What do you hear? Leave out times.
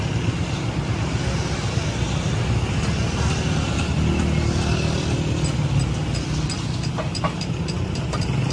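Road traffic: motor vehicles running and passing, a steady low rumble, with voices now and then.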